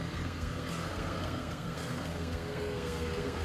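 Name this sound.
4x4 engine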